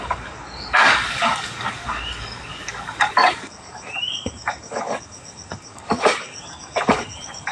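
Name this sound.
sickle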